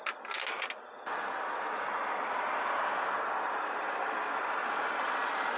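A few sharp metallic clinks as the transmission's switch plate and tools are handled, then, about a second in, a steady even rushing noise that starts suddenly and holds at an even level.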